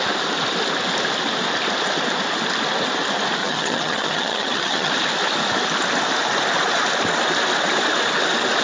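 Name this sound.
stream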